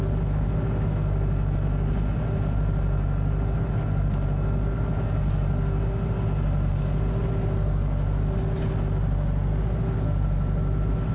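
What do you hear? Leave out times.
Steady low hum and rumble of a New Bus for London diesel-electric hybrid double-decker's drivetrain, as heard on the upper deck.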